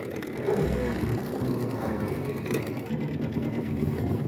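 Small outboard motor on a fishing boat running steadily under way, getting a little louder about a second in.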